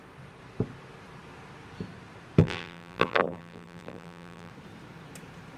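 Handling of a metal angle-grinder chainsaw attachment on a wooden tabletop: scattered light clicks and knocks, then a short cluster of louder metallic clattering from the loose saw chain and bar a little past halfway, while the chain tension is being set.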